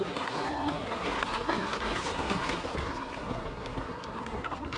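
Steady rush of fast-flowing river water, with a faint voice in the background during the first second.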